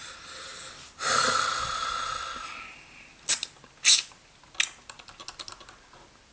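A loud breath blown out close to the microphone about a second in, fading over about a second and a half, followed by sharp, spaced clicks of a computer keyboard, three louder ones and several fainter ones.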